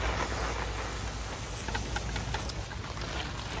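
Hand pressure sprayer misting seedling trays: a steady hiss of fine spray landing on leaves and compost, with a few faint ticks about halfway through.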